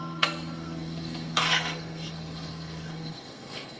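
Metal spatula against a cast-iron skillet: a sharp clink about half a second in that rings briefly, then a short scrape a little past one and a half seconds in. A steady low hum runs underneath and cuts off about three seconds in.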